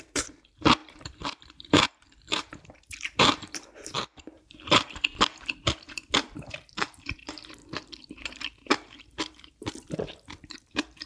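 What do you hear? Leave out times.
Close-miked eating sounds: wet chewing and smacking of spicy stir-fried noodles and enoki mushrooms, with many short clicks throughout.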